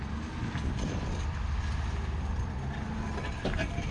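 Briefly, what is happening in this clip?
Pickup truck engine pulling a large fifth-wheel toy hauler slowly, with a low-hanging pipe under the trailer dragging and scraping on the ground.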